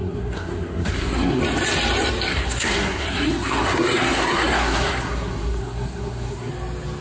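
Toilet flushing: a rush of water that builds about half a second in, is loudest in the middle, then eases to a quieter steady flow. A sharp click sounds partway through.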